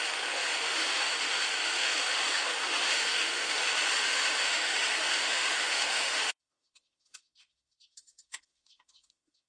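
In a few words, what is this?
dividing head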